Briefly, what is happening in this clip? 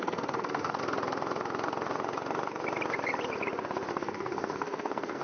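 Go-kart engine running hard, its pitch rising and falling with the throttle as the kart is drifted.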